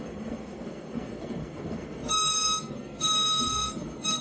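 Caboose back-up air whistle giving two long, shrill blasts and then a few short toots, over the steady rumble of the caboose's wheels rolling on the rails as it leads a shoving move.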